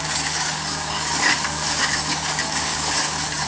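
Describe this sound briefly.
Compact GiANT loader's engine running steadily while the hedge-trimming head on its boom cuts through a hedge, a dense high hiss over the engine's low drone.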